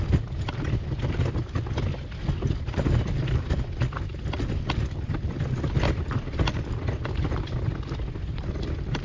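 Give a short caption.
Footsteps of walkers on a hiking trail: an irregular run of light steps and knocks over a steady low rumble.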